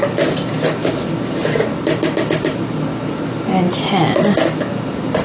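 Plastic measuring spoon clicking and tapping against a plastic cornstarch container while cornstarch is scooped out and shaken onto dough, with a quick run of about six taps in the middle. A short bit of voice comes about three and a half seconds in.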